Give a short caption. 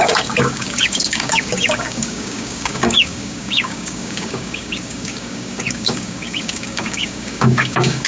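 A group of ducklings splashing and paddling in shallow water in a plastic tub, peeping among the small splashes.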